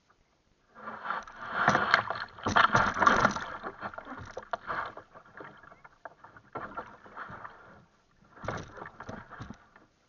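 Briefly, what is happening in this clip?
Water splashing and sloshing around a sit-on-top kayak in shallow water, in irregular bursts from wading and paddle strokes, with a few sharp knocks on the hull.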